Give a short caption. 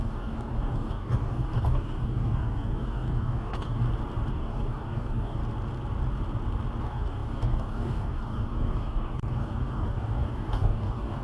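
Car cruising on a wet highway, heard from inside the cabin: a steady low rumble of engine and road with the hiss of tyres on wet pavement, and a few light ticks scattered through.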